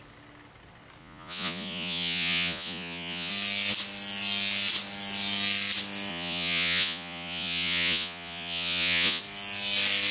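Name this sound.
Jacob's ladder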